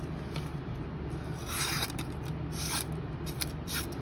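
Freshly stropped folding knife blade slicing through a sheet of paper in a sharpness test: a few short, dry slicing swishes, the longest and loudest about two seconds in.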